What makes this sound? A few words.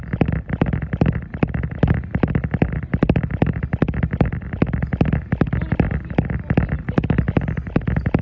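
treadmill footsteps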